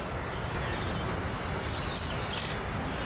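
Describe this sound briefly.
Outdoor nature ambience: a steady hiss with scattered short bird chirps and clicks throughout.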